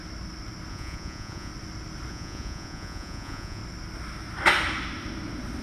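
Steady low hum and rumble of background machinery, with one sharp knock about four seconds in.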